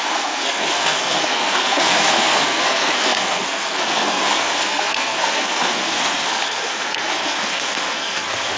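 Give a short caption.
Steady rush of flowing river water, with splashing from elephants wading through the shallows.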